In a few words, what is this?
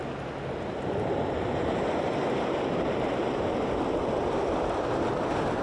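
sea waves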